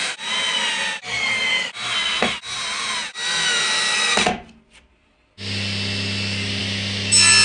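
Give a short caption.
A cordless drill-driver runs in about six short bursts, driving screws into an aluminium track on a plywood part.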